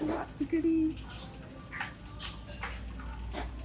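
Noisy shop-floor din with short whining cries in the first second, followed by scattered clicks and rattles.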